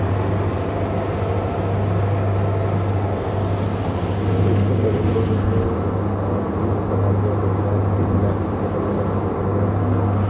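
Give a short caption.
Electric soap plodder (screw extruder) running steadily, its motor and drive humming while it pushes soap out through the mesh as noodles.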